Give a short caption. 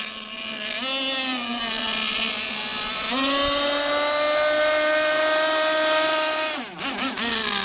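Tuned Zenoah G290 two-stroke petrol engine of an RC offshore racing boat running hard, a high buzzing note whose pitch rises and falls several times as the throttle is worked and the boat turns.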